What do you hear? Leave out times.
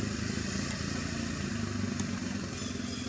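A motor vehicle engine running with a steady low drone.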